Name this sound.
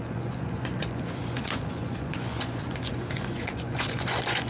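foil wrapper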